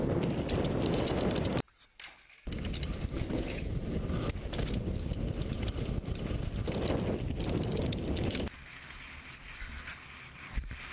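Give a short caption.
Mountain bike riding fast down a dirt trail, heard from a helmet-mounted camera: heavy wind buffeting on the microphone mixed with tyre and frame rattle over rough ground.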